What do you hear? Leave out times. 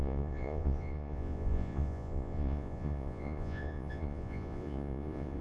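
Running sound inside a JR East E233-0 series electric train with Mitsubishi IGBT inverter drive: steady wheel-and-rail noise with scattered clicks over rail joints.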